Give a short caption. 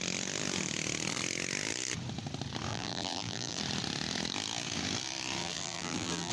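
Kawasaki KLX150 dirt bikes' single-cylinder four-stroke engines revving hard and easing off over and over as they race through the corners. The engines swell louder each time a bike passes close.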